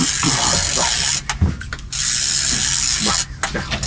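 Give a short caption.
Fishing reel being wound in, its gears whirring in spells with several short pauses.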